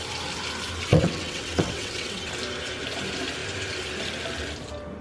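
Kitchen faucet running into a stainless steel sink while hands are washed with pump soap, with two short knocks about one and two seconds in. The water is turned off near the end.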